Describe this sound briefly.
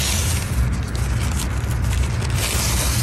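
Irregular rustling and crinkling of handled material over a steady low rumble.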